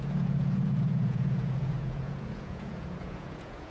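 A low droning tone made of a few steady pitches swells in at the start, peaks about a second in and fades away over the next couple of seconds, over a faint hiss.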